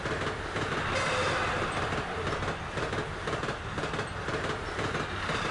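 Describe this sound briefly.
KiHa 120 diesel railcar train running past.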